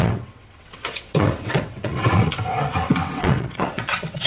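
Bottles, tubs and jars being set down and shifted on a cupboard shelf: a run of knocks, clinks and scrapes, with a short lull near the start.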